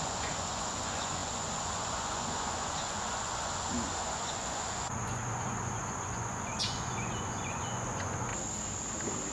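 Steady high-pitched drone of insects in summer vegetation, its pitch stepping slightly lower about five seconds in and back up near the end. A single sharp click just before seven seconds.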